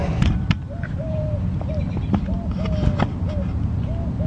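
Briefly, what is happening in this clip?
A bird calling in a quick series of short, repeated notes over a steady low outdoor rumble.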